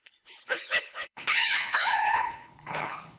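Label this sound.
dog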